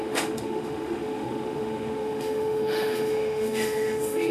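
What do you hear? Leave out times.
Bathroom tap running into a sink, with a few light clicks and knocks, over a steady background hum.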